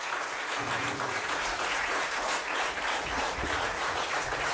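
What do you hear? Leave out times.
An audience applauding, many hands clapping at once.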